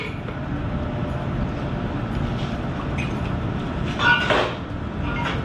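Glass bottles and a stainless cocktail shaker clinking as a drink is poured and mixed, with a louder ringing clink about two-thirds of the way through, over a steady low background rumble.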